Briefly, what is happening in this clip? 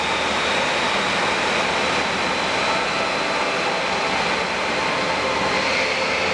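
Container freight train's wagons rolling steadily past, a continuous rumble of wheels on rail. A faint high whine rises slowly in pitch across the passage.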